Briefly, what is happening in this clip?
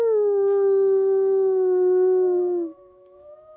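Wolves howling in chorus.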